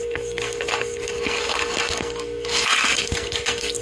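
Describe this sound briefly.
Wooden chopsticks stirring and scraping foamed dalgona toffee in a small metal ladle.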